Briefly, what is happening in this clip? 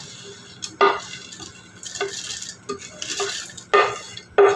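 Wooden spatula scraping and tapping on a ceramic plate as fried adamant creeper pieces drop into a steel mixer-grinder jar.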